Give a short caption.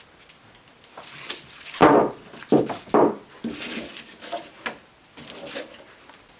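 Knocks and rustling as a taped-together bundle of Roman candles is handled on a wooden table.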